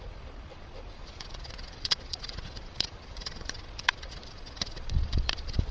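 Hoe working loose, crumbly garden soil. Scattered sharp clicks of clods and small stones come first, then dull thuds of the blade striking the ground in the last two seconds.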